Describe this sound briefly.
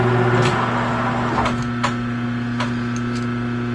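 Manual metal lathe taking a turning cut on a D1-8 chuck backing plate.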